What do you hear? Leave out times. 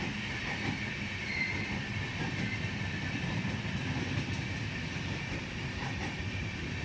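WAP-7 electric locomotive passing at speed, about 80 km/h.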